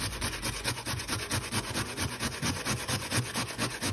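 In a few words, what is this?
grater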